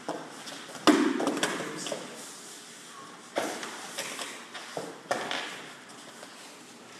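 Grapplers' bodies, hands and bare feet thumping and slapping on foam mats during a jiu-jitsu scramble, with gi cloth rustling; a handful of sharp thumps, the loudest about a second in.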